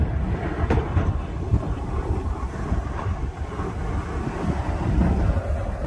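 Pickup truck with a BOSS snowplow blade pushing snow: the engine running and the steel blade scraping and rumbling along the pavement as it comes closer, with a sharp click about a second in.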